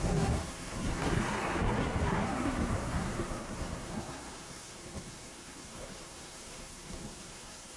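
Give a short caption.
Thunder rumbling on and off.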